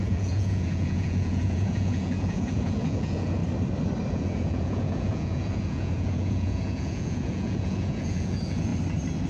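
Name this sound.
freight train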